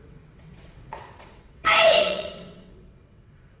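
A karate kiai: one loud, sharp shout that falls in pitch and dies away, about two seconds in, on landing the jump in a Shotokan kata. A brief rustle of movement comes about a second before it.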